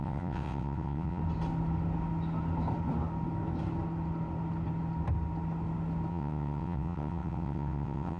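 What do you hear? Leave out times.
Onboard running sound of a JR West 201 series chopper-controlled electric train: the motor whine rises in pitch as the train accelerates.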